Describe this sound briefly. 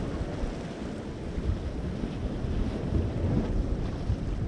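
Ocean surf surging against a rocky shore and up through a sea blowhole, with wind rumbling on the microphone.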